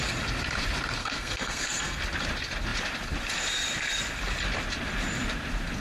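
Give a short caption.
Wind buffeting the microphone and water rushing along the hull of a sailboat beating close-hauled in heavy wind, with a few sharp knocks.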